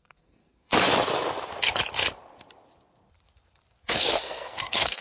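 Two suppressed .45-70 rifle shots from a Henry X lever-action fired through a Silencer Central Banish 46 suppressor, about three seconds apart. Each shot is followed by a few sharp clicks as the lever is worked.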